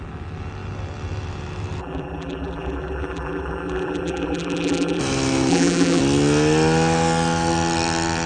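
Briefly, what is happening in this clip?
O.S. 1.20 four-stroke glow engine of a radio-controlled P-51 Mustang model running in flight, a steady engine tone with its propeller.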